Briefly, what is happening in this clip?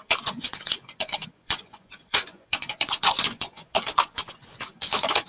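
Typing on a computer keyboard.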